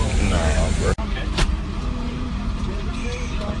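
Steady low rumble of an airliner cabin's background noise, with one sharp knock about one and a half seconds in.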